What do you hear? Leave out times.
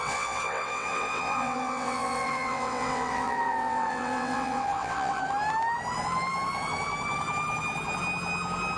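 Fire truck siren on a responding rescue-engine, over the truck's engine and road noise.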